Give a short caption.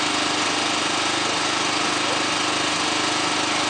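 Small engine running steadily at a constant speed, the power unit that drives the firefighters' hydraulic rescue tools during a car extrication.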